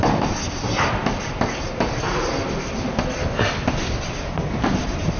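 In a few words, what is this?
stylus writing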